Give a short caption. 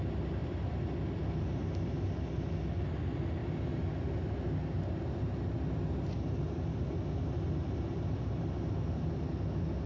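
Caterpillar hydraulic excavator's diesel engine running steadily under load as the arm and bucket work, heard close from the operator's cab.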